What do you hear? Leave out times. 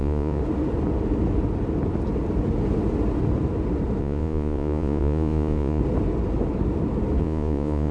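Steady low rumble of a car driving on a tarred road, heard from inside the cabin.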